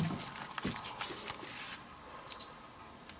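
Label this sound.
cat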